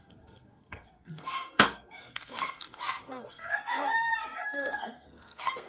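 Skyflakes crackers being bitten and chewed close up, with sharp crunches, the loudest about one and a half seconds in. A rooster crows once about three and a half seconds in, a call lasting over a second.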